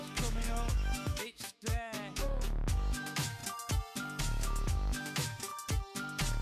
Innstraße, Innsbruck, Österreich - fm vogel Abflug Birdlab Mapping Waltherpark Realities
Canesianum Blasmusikkapelle Mariahilf/St. Nikolaus, vogelweide, waltherpark, st. Nikolaus, mariahilf, innsbruck, stadtpotentiale 2017, bird lab, mapping waltherpark realities, kulturverein vogelweide, fm vogel extrem, abflug birdlab
Innsbruck, Austria, 21 May 2017